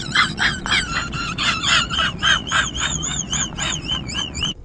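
High-pitched, sped-up chipmunk-style singing in quick repeated syllables, about four or five a second, with a warbling pitch. It cuts off suddenly near the end.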